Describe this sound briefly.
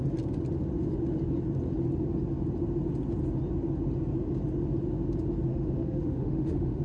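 Steady cabin drone inside a Boeing 737-8 MAX in flight: the CFM LEAP-1B engines and airflow make an even, low rumble that does not change, with a few faint clicks.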